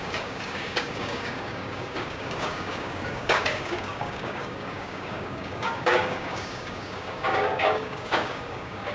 Proler SW scrapyard, Buffalo Bayou, Houston, Texas